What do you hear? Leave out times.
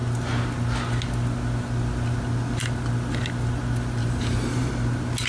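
Cutaway Glock 19 pistol being handled. Its parts give sharp metallic clicks.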